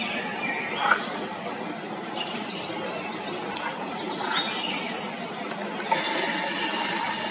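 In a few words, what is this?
camera zoom motor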